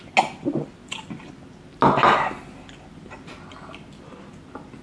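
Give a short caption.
Close-up eating sounds.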